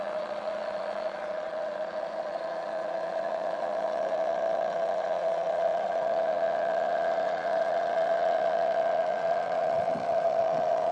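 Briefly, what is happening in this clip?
Bedini-style pulse motor running with its rotor spinning, making a steady electrical-mechanical hum.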